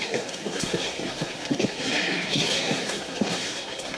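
Irregular footsteps and small knocks on a hard floor, with faint voices in the background.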